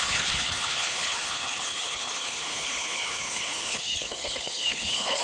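Cordless drill driving an ice auger with an extension through thick late-season lake ice: a steady motor whine under load, its pitch sinking slowly and wavering near the end. The drill stops abruptly just before the end.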